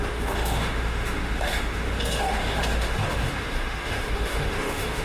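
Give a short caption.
Water trickling and dripping as rinse water is poured slowly from one glass beaker into another, decanted off settled gold powder, over a steady low hum.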